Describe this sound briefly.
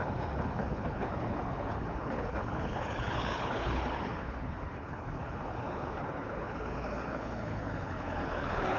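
City traffic heard from a moving bicycle: cars and trams going by, with wind buffeting the microphone in a strong headwind.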